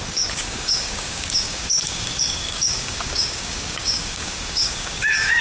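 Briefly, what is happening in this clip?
Birds calling.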